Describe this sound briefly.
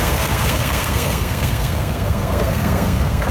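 Small lake waves lapping and splashing against shoreline rocks.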